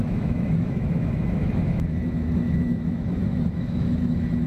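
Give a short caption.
Steady low rumble inside a Tokaido Shinkansen bullet train car running at full speed, around 270 km/h: rolling and wind noise carried through the cabin, with a faint high whine.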